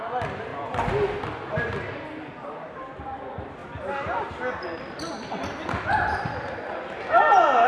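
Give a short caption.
Basketball bouncing on a hardwood gym floor in a large echoing hall, with sharp knocks scattered through and the voices of players and spectators.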